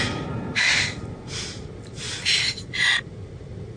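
A person's sharp, heavy breaths, about five in a row, each short and spaced less than a second apart.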